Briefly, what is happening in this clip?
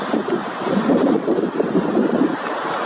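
Wind gusting over the camera microphone.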